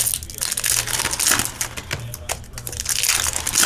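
Wrappers of 2018 Upper Deck Goodwin Champions trading card packs crinkling and tearing as the packs are opened by hand, in irregular scratchy rustles with a few sharp clicks.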